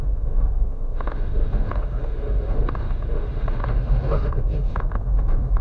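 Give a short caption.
Car driving slowly along a rough dirt track, heard from inside the cabin.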